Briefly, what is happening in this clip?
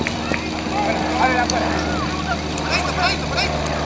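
Distant shouts and calls of players across an open soccer field, over a steady low mechanical hum. A few sharp knocks stand out.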